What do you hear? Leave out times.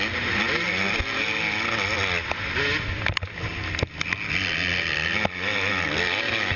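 KTM 250SX two-stroke motocross engine raced hard, the revs rising and falling over and over with throttle and gear changes, heard from the rider's helmet camera. The loudness dips briefly a few times.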